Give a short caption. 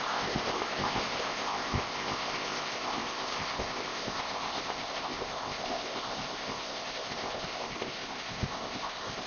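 Rainwater stream running through a culvert under a road.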